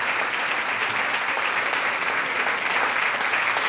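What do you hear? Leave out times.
Audience applauding.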